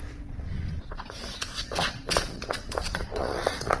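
A pug puppy gnawing a hard sinew chew bone, with a rapid, irregular run of clicks and crunches from its teeth on the chew.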